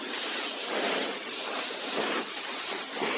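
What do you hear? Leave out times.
Can-making factory machinery running: a dense, continuous mechanical clatter of irregular sharp knocks over a steady hiss.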